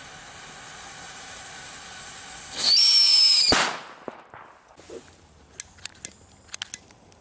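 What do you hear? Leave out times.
Firecrackers going off on asphalt: a steady fuse-like hiss.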